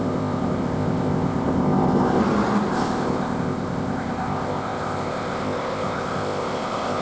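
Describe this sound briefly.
Heavy diesel cargo trucks passing one after another, their engines running steadily.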